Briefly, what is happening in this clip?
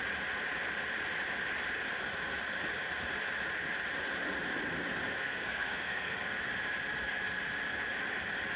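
Wind rushing over a helmet-mounted action camera's microphone on a motorcycle at steady road speed: a loud, even rush in which no engine note stands out.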